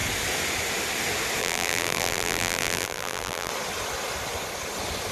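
Steady rush of wind and sea waves, with wind gusting on the microphone; the hiss eases slightly about three seconds in.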